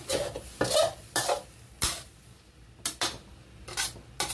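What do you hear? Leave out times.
Spatula scraping and knocking against a wok as rice vermicelli with vegetables is stir-fried and tossed, over a light sizzle.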